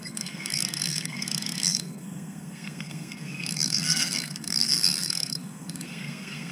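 A spinning reel being cranked, its gears giving a high whir in about four spells with short pauses between, as a hooked fish is wound in.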